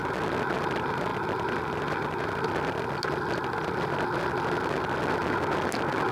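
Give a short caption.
Steady rumble of tyres on tarmac and wind while riding a bicycle, with a few sharp clicks and knocks scattered through.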